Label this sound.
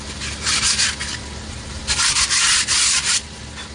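sandpaper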